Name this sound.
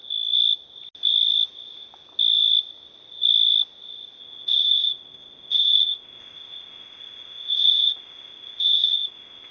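cricket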